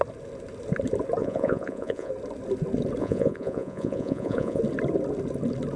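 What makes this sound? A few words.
diver bubbles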